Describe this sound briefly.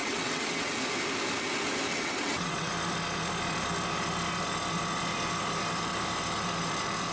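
Furukawa crawler rock drill rig running and drilling into rock: a loud, dense mechanical din of the engine and the working drill, steady within each stretch but changing abruptly a few times.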